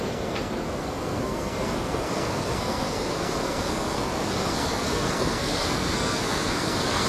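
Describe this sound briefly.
Surf breaking and washing up a sandy beach, with wind buffeting the microphone.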